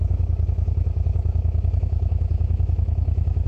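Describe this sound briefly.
An off-road vehicle engine idling steadily close by, a strong, even low drone.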